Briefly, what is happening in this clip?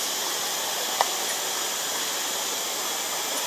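Steady outdoor background hiss.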